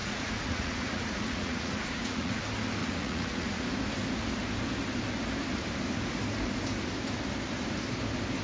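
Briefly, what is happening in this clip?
Steady rain falling, a constant hiss with faint scattered drop ticks.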